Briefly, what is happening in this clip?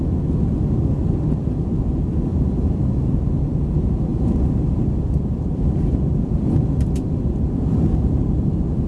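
Steady low rumble inside the cabin of an Airbus A321-231 in flight: airflow over the fuselage and the drone of its IAE V2500 turbofans. A couple of faint clicks from the cabin.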